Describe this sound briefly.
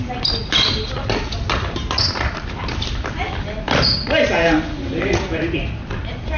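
Badminton rackets striking a shuttlecock: sharp, irregularly spaced smacks ringing in a large hall, with players' voices between them.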